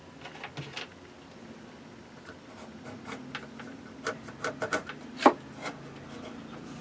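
Pencil scratching on a paper template laid on a wooden board, with handling taps and clicks on the wood; one sharp click stands out a little past the middle.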